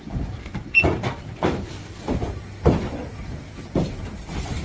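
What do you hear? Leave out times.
Scattered knocks and footsteps on wooden floorboards.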